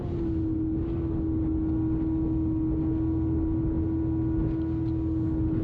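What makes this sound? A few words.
boat motor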